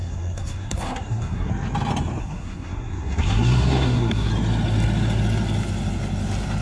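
Suzuki Jimny's 1.3-litre four-cylinder engine running as the 4x4 drives off over rough, grassy ground. Its sound steps up about three seconds in as it pulls forward and turns, then holds steady.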